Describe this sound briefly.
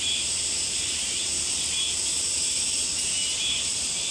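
Summer insect chorus of crickets and other insects: steady high-pitched chirring with a pulsing shimmer.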